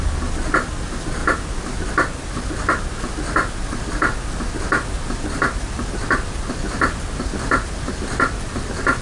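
Homemade water-cooled beer-can Stirling engine running, its beam-and-crank mechanism ticking about one and a half times a second, over a steady low hum.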